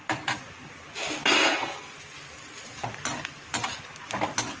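A metal slotted spoon scrapes and clinks against an aluminium kadhai as peanuts are stirred in hot ghee, in irregular strokes with one longer, louder scrape about one and a half seconds in. A faint sizzle of the frying lies underneath.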